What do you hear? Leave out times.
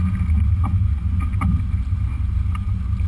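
A rigid-hull fast rescue boat's engine running at idle, with scattered knocks and clunks.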